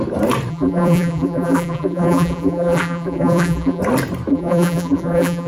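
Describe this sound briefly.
Electrolux Turbo AquaJet LTA15 direct-drive washing machine agitating a full load of sheets and towels in water.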